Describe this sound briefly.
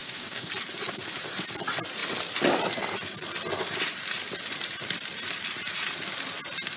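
Pizza sizzling in a wood-fired oven: a steady frying hiss from the bubbling cheese and sauce.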